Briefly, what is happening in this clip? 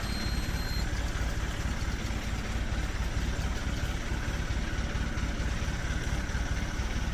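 Steady low rumble of a fishing boat's engine idling.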